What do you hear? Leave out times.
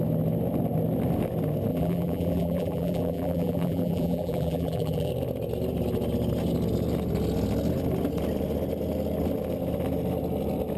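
Supercharged funny car engine heard from the cockpit as the car slows after its run.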